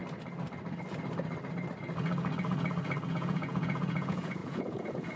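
An engine or motor running steadily with a low hum and a fine, even ticking.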